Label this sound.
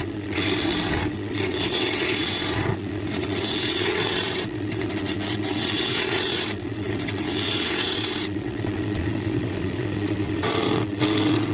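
wood lathe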